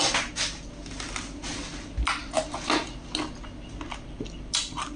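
Close-miked eating noises: irregular sharp clicks and light taps from chewing and from cutlery, the loudest about three seconds in and again near the end.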